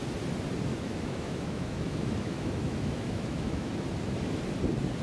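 Wind buffeting an outdoor microphone: a steady, rough rushing noise, heaviest in the deep range.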